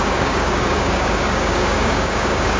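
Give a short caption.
Steady, loud, even din of a crankshaft machine shop: machinery and ventilation running together, with no single event standing out.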